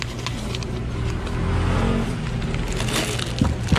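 Groceries handled and packed into a cardboard box by hand: light clicks and rustling, then a plastic-wrapped snack bag crinkling and items knocking into the box near the end. A low rumble swells and fades about halfway through.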